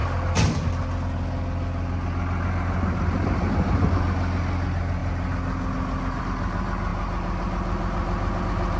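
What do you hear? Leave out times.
A 1995 Case 621B wheel loader's 5.9-litre Cummins turbo-diesel idling steadily.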